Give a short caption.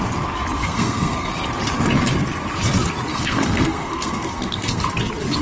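Tap water running and splashing into a stainless steel sink as lemongrass stalks are rinsed and rubbed under the stream, with many small irregular splashes.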